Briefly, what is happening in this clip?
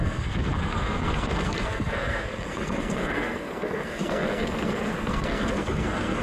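Mountain bike riding a rocky gravel trail: tyres rumbling and crunching over stones, with irregular knocks and rattles from the bike and steady wind noise on the microphone.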